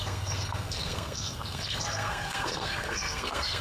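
Small birds chirping over and over, short high calls, faint, with a few soft clicks in between.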